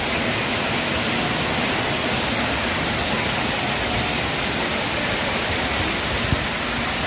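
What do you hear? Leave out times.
Steady rushing of a tall waterfall pouring into a rocky cascade.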